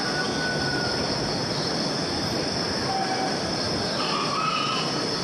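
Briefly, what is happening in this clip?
Tropical garden ambience: a steady high-pitched insect drone with a few short bird calls over it.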